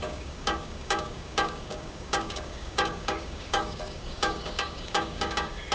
Sasino, near gamekeeper's house - droplet drum solo
drops falling from a leaky, damaged, rusted drainpipe, twisting a nice dynamic solo on the drainpipe base. Buddy Rich would be impressed. fresh, sunny atmosphere after heavy rain.